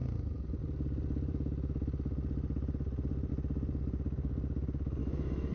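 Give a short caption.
Dirt bike engine running steadily at low revs.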